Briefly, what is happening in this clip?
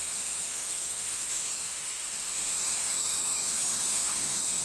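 Loud sizzling as boiled rice and lentils hit hot mustard oil and spices in an aluminium karai.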